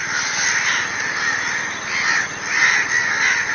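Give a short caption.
A flock of crows cawing continuously, many overlapping calls. A steady high-pitched buzz runs underneath.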